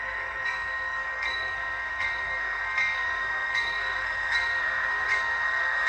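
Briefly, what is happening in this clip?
Model SP GP40 diesel locomotive's sound decoder playing a diesel engine sound through its small speaker, steady and growing louder as the locomotive rolls slowly closer.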